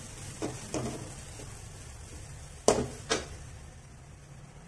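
Metal ladle stirring a dry onion-and-masala mixture in an aluminium kadai: a few faint scrapes and taps, then two sharp knocks of metal on the pan about three seconds in, half a second apart.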